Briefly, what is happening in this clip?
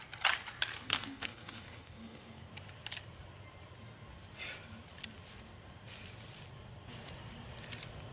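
Gunfire at a shooting range.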